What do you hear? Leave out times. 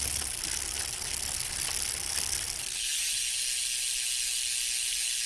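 Bicycles riding past: a steady whirring hiss of wheels and drivetrains.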